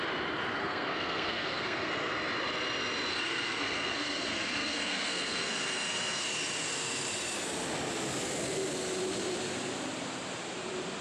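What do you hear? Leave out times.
Airbus A330-200's twin General Electric CF6 turbofans on final approach, passing low overhead.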